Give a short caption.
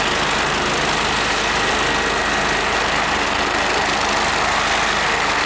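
Air ambulance helicopter running on the ground: its turbine engine runs steadily, a constant loud rumble with a steady high whine over it.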